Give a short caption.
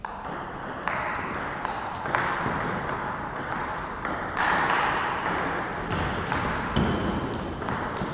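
Table tennis rally.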